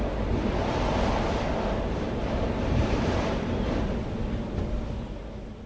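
A steady rushing noise, dense and without a tune, that fades away near the end.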